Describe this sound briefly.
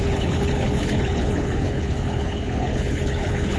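Fishing boat's engine running steadily under way, a constant low hum with a steady tone over it.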